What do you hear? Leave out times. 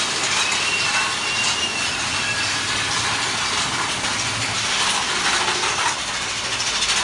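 Big Thunder Mountain Railroad mine-train roller coaster running along its track, a loud, steady rush and rattle of the cars.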